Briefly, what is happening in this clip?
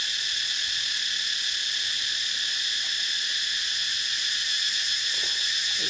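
Steady, shrill drone of a chorus of forest insects, several high pitches held without a break.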